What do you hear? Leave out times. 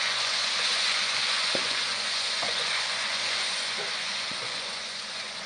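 Chopped tomatoes and green chilies sizzling loudly in hot oil with browned onions in an aluminium pot, a steady hiss as their moisture hits the oil. A few light knocks of a wooden spatula stirring the pan.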